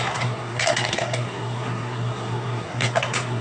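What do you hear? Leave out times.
Bursts of quick light clicking and tapping from small hard pieces being handled and fiddled with in the hands, over a steady low hum.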